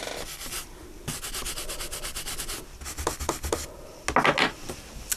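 An inked stamp being rubbed clean: bursts of rapid back-and-forth scrubbing strokes, then a few sharp clacks a little past the middle, which are the loudest part.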